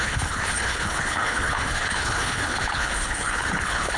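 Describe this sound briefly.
Kiteboard riding across choppy water: a steady rush of water under the board and wind rumbling on the microphone, with scattered small knocks and slaps of chop against the board.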